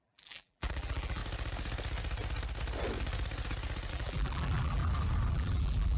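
Machine gun firing in one long, unbroken stream of very rapid shots, starting about a second in. A deep rumble grows under the fire in the second half.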